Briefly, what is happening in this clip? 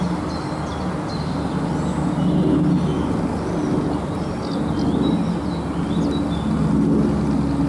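Small birds chirping and singing over a low, steady rumble, with a few sharp taps here and there.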